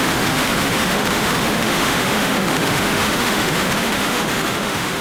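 Rolls-Royce EJ200 jet engine running in reheat (afterburner): a loud, steady roar that begins to fade near the end.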